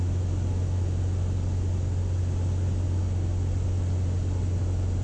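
Steady drone of a Cessna's single piston engine and propeller in flight, heard inside the cabin, with a strong low hum.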